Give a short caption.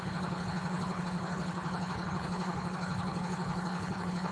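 The 1948 GMC Silversides bus's Detroit Diesel 6-71 two-stroke diesel engine idling at an even, unchanging speed.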